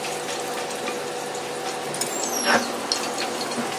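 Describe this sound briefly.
Chicken samosas frying in a skillet of oil: a steady sizzle with a couple of sharp clicks from a metal spatula against the pan.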